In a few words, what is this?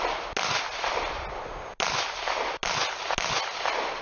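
handgun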